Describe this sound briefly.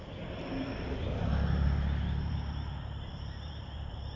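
Evening chorus of frogs and insects: steady high-pitched trilling.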